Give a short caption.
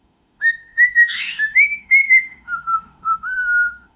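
Male cockatiel singing: a string of clear whistled phrases made of short notes and quick upward-sweeping whistles, repeated with brief pauses between.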